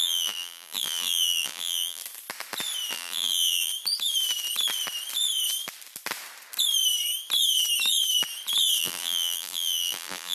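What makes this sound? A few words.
fireworks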